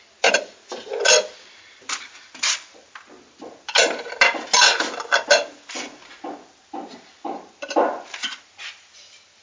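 Glass jars with metal screw lids being set down in a large aluminium pot and knocking against one another and the pot wall: a series of clinks and knocks in three clusters.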